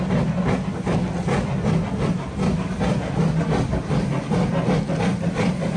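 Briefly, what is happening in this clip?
Steam locomotive working hard under load.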